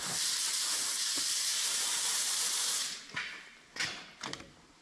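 A steady hiss lasting about three seconds that cuts off abruptly, followed by a few light knocks and a dull thump near the end.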